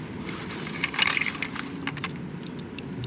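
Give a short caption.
Hands rummaging in a fabric stuff sack and taking out a folding liquid-fuel camp stove.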